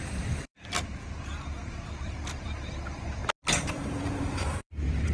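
Backhoe loader's diesel engine idling steadily, with a couple of sharp clicks as the cab door is worked; the sound cuts out completely three times for a split second.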